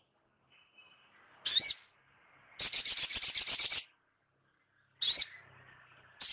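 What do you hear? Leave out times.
Male olive-backed sunbird singing.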